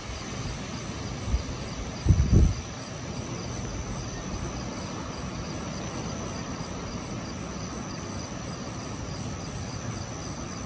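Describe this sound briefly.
Night insects chirping in a steady, high, pulsing chorus over a low, steady background rumble. A few short, low thumps break in.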